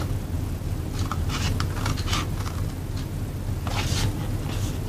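Scissors snipping through thick sketchbook paper: several short, faint cuts, a cluster about a second in and another about four seconds in.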